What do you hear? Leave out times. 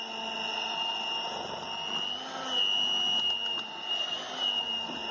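A small electric motor appliance running with a high whine over a rushing noise, its pitch wavering slightly.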